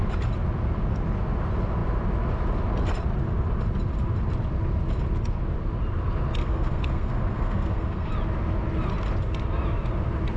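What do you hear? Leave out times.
Wind rushing over the microphone of a camera on a moving bicycle, with car traffic passing on the road alongside. Scattered sharp clicks and rattles come through the rumble.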